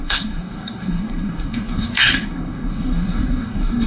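Metal spoons and forks clinking and scraping on ceramic plates as food is eaten. The loudest clink comes just after two seconds in, with a fainter one near the start and small ticks between.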